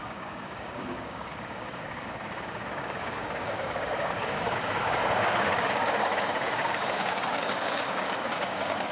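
A 7¼-inch gauge miniature steam locomotive hauling passenger cars, its steam and running noise growing steadily louder as it comes close, loudest about five and a half seconds in. Near the end the wheels start clicking over the rail joints.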